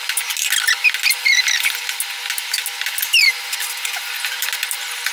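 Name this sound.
shell cracking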